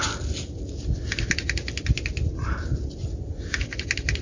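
Friction-fire hand drill, a dry plant-stalk spindle spun hard back and forth between the palms on a chaga mushroom hearth: a fast, continuous run of dry ticking and rubbing as the drill tip grinds into the fungus to build a coal.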